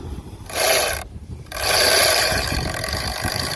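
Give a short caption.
Big-game fishing reel giving line under load, a sustained whirring whine that wavers in pitch while a hooked shark pulls.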